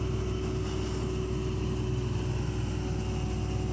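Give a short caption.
Hitachi tracked excavator's diesel engine running steadily. Whines rise and fall in pitch a few times as the boom and log grapple are worked.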